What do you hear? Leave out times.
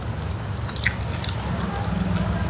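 Close-up chewing and wet mouth smacks of people eating rice and curry with their hands, with scattered sharp clicks, over a steady low hum.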